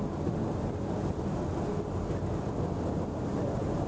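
Shallot chopping machine running: a steady, loud motor hum with a rumble and no change in pace.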